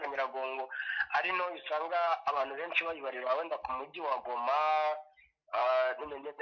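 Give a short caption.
Speech only: a person talking steadily.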